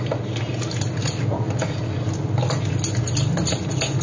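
Spoon stirring a thick cocoa, sugar and butter paste in a small glass bowl: faint scraping with scattered light clicks of the spoon against the glass, a few more in the second half.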